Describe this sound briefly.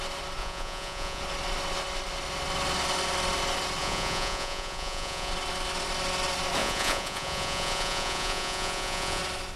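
Case IH combine running at a standstill: a steady mechanical drone with several held tones.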